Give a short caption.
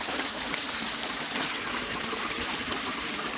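Steady rush of shallow running water, unbroken throughout.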